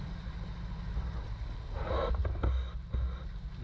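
Fishing boat underway at trolling speed: a steady low engine drone with water rushing past the hull. A brief louder patch comes about two seconds in.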